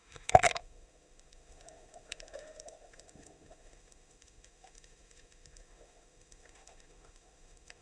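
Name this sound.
water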